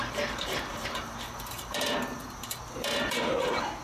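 Screwdriver tightening the screws that hold the handle on a sheet-metal smoker wood chip box: small metallic clicks and scrapes, with two louder metal clanks about one and a half and two and a half seconds in.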